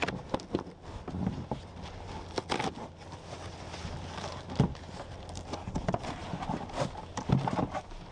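Cardboard shipping box being opened by hand: its flaps pulled up and folded back, giving irregular crackling, creasing and scraping of the cardboard.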